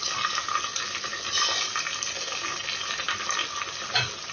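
Oil sizzling steadily in an aluminium pressure cooker as freshly added chopped tomatoes fry with onions, green chilies and curry leaves, with scattered small crackles.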